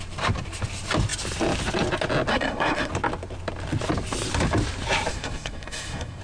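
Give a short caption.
Irregular clicks, knocks and rattles of the plastic lower steering-column cowl trim on an Audi Q7 being worked loose from the upper cowl and lowered, with a few sharper knocks among them, over a steady low hum.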